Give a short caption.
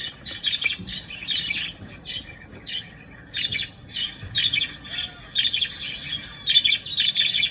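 Budgerigar chattering: runs of rapid chirps and squawks with brief pauses between them.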